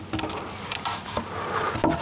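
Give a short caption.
Handheld power drill driving fasteners into a timber support brace in three long steady runs.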